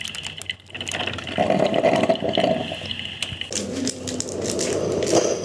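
Drip coffee maker of a 3-in-1 breakfast maker brewing: hot water gurgling through the brewer and liquid running into the glass carafe.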